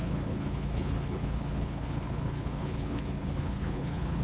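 A steady low motor hum at one constant pitch, unchanging throughout.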